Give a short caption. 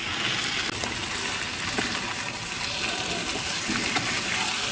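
Boiled potato pieces frying in spiced oil in a kadhai, sizzling steadily as they are stirred with a wooden spatula. A few sharp knocks from the spatula against the pan stand out.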